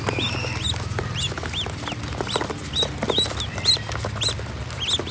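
A group of ducklings peeping, short high rising-and-falling peeps a few times a second, with soft taps as they peck grain from a hand, over a low steady hum.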